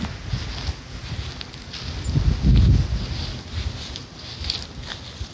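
Footsteps through grass, with wind buffeting the microphone in uneven low rumbles that peak about two and a half seconds in.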